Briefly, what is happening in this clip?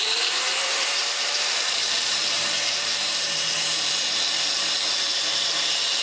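Electric angle grinder with a sanding disc grinding the rust-pitted steel head of an antique Plumb axe, throwing sparks. Its motor whine dips and recovers in pitch several times over a steady grinding hiss.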